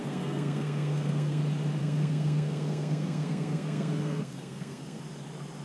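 A steady, low engine-like hum that cuts off suddenly about four and a half seconds in, leaving faint background hiss.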